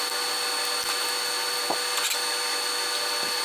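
Gloved hands handling electrical tape, wires and a battery: quiet rustles and small clicks, with one louder crinkle about halfway through, over a steady faint hiss.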